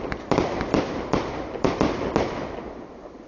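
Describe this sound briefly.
Aerial fireworks firing and bursting.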